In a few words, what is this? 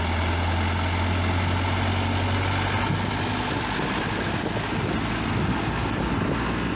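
diesel engine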